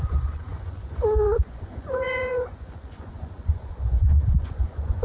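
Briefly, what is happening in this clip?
Young kittens mewing: four short, high calls.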